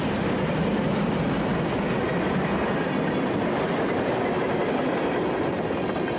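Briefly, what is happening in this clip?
Loud passing freight cars of a CSX train, their steel wheels rolling over the rail.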